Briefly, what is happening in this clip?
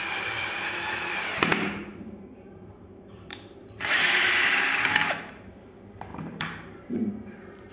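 Flipkart SmartBuy 12 V cordless drill-driver driving a screw into a wooden plank.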